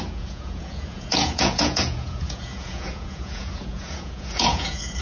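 Light sharp clicks and knocks of a steel strainer holding washed greens being handled in the steel pot it drains into: a quick run of about five clicks a second in, and one louder knock near the end, over a low steady hum.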